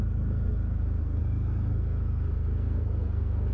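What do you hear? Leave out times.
Quad bike (ATV) engine running at low speed on a rough trail.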